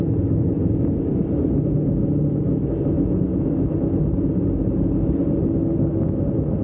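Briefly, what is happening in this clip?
Motorcycle engine running steadily at cruising speed, its pitch drifting gently up and down, over a continuous low rumble of wind and road noise.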